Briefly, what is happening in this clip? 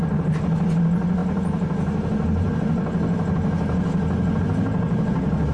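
ZiU-682 trolleybus under way: a steady traction-motor hum over road and tyre noise.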